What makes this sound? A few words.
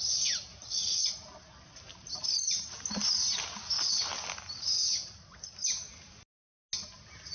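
baby monkey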